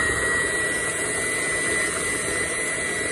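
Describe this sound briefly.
Electric hand mixer running steadily with a whine, its beaters churning batter in a bowl.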